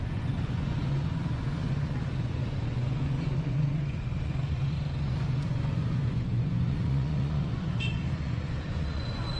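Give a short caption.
Steady low hum of motor-vehicle engines from road traffic.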